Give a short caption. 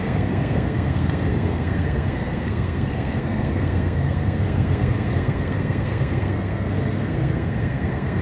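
Passenger train running along the track, heard from an open carriage window: a steady rumble of wheels and carriage with a thin, steady high whine over it.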